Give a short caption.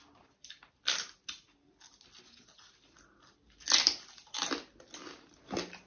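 Close-up eating sounds: people chewing and biting into meat curry with rice.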